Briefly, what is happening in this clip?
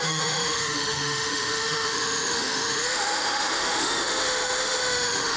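Multirotor drone's electric motors and propellers whining, the pitch drifting up and down with the throttle, with a couple of sharp drops and recoveries.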